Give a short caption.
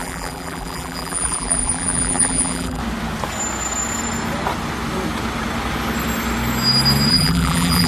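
Double-decker sightseeing bus engine running close by with a steady hum over street traffic.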